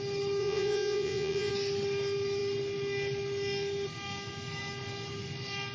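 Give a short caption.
Four-spindle 1325 CNC router cutting wood with all four spindles at once: a steady, high spindle whine over a rough cutting noise.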